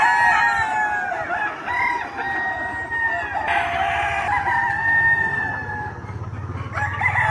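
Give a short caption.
A flock of chickens clucking and calling over one another, with a rooster crowing.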